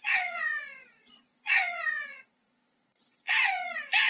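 Jackal giving a series of high yelping calls, each sliding steeply down in pitch. There are about five calls, in two bunches with a pause of about a second between them.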